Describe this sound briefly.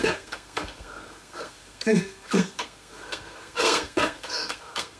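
Breathy mouth sounds, puffs of air and short bursts of voice from a person signing in sign language, with a few sharp clicks and taps as the hands meet.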